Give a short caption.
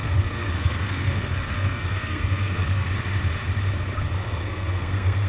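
Go-kart engine running steadily, heard from on board the kart as it laps the circuit, with little rise or fall in pitch.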